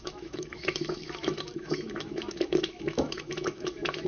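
Water or a watery liquid splashing and trickling, with many small irregular clicks over a steady low hum.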